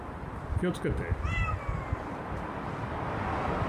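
A kitten on a roof meowing once: a single short meow that falls in pitch, about one and a half seconds in, just after a brief sharp sound.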